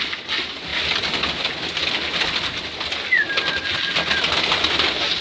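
A crowd of young racing pigeons mobbing a feeding trough: a dense, steady patter of wingbeats and beaks pecking grain, with cooing. Grain is poured into the trough at the start. There is a brief whistle-like tone about halfway through.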